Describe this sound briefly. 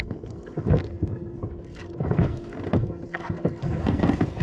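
Irregular knocks, thumps and rattles of handling aboard a small inflatable fishing boat, over a steady low hum.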